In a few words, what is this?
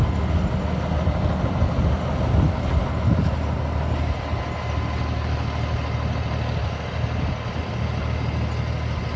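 truck engine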